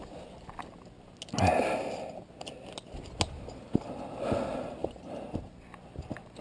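Close handling and movement noise from a climber working a rappel rope on leaf-covered ground: irregular crunching and rustling swells, with a few sharp clicks near the middle.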